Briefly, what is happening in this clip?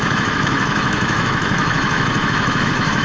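Go-kart engine idling steadily while the kart stands still, with no revving.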